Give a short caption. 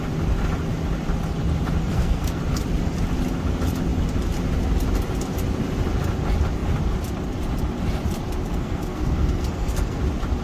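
Car driving at a steady road speed: a steady low rumble of tyres on the road with a constant engine hum.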